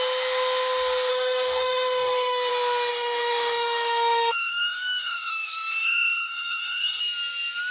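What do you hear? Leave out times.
Makita M373 trim router running and cutting wood: a steady high motor whine whose pitch wavers up and down as the bit takes the load.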